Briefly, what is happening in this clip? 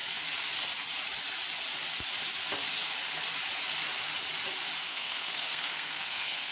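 Potato and brinjal pieces frying in hot oil in a non-stick pan.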